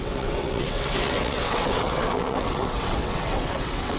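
Planchette sliding across a wooden Ouija board under the players' fingers, a continuous rubbing scrape that grows louder a little after a second in and eases off toward the end.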